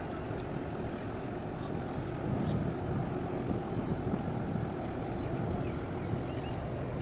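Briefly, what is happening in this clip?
Steady rumble of a small boat under way, with water rushing along its hull and wind buffeting the microphone.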